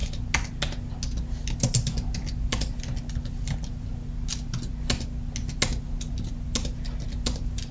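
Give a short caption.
Computer keyboard keys clicking as a line of text is typed, in irregular runs of keystrokes with short pauses between words.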